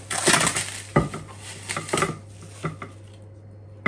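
Thin plastic film crinkling as it is pulled off and crumpled from a plastic food tub, loudest in the first second, followed by a few light knocks and clicks of the plastic containers being handled.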